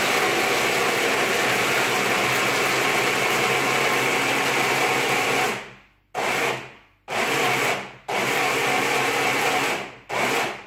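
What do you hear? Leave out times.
Electric food chopper running, grinding garlic, almonds and parsley in white wine into a paste.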